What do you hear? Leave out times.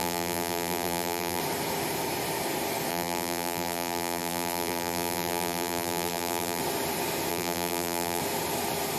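Hoover Caddy Vac U5117 canister vacuum, a 12-amp motor with a 20-blade fan, running steadily at full power with air flowing freely out of the hose end.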